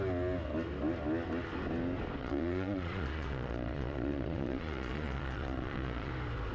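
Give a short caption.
Dirt bike engine being ridden off-road, revving up and down over and over so its pitch keeps rising and falling, over a steady low rumble.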